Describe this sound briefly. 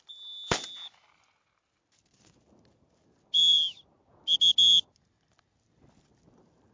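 A hunter's dog whistle blown to a German wirehaired pointer. There is a short faint toot.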